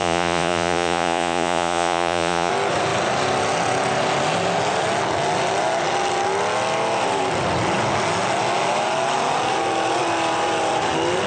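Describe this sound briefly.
Several demolition derby cars' engines revving at once, their pitches rising and falling over and over as the cars accelerate and back off.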